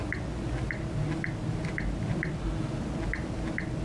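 Short, high beeps from phone keyboards, one per keypress as a web address is typed in: about ten pips, all at the same pitch, irregularly spaced.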